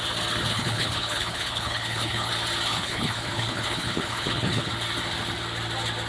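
A tractor-driven mini tokri thresher running at steady speed, with a steady low engine hum and the threshing drum working through the dry crop being fed into it.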